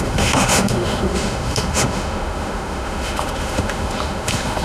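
Toy figures handled by hand: light rubbing and scratching with a few soft clicks and taps, most of them in the first two seconds.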